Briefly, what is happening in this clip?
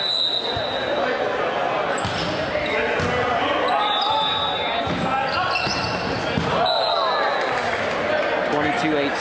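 Volleyball rally in a gymnasium: players and onlookers shouting and calling over one another, echoing in the hall, with sharp hits of the ball and several short, high sneaker squeaks on the hardwood court.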